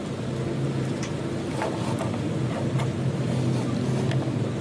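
A steady low hum throughout, with a handful of short, light clicks from plastic markers being handled and set down beside the page.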